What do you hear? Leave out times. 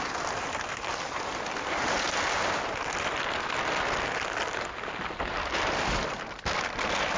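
Plastic packaging wrap being pulled off and crumpled by hand.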